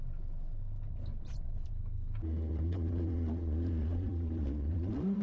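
Mercury outboard motor running, a low steady drone at first, then its note glides up about five seconds in as the throttle opens and holds at the higher pitch, the boat getting under way.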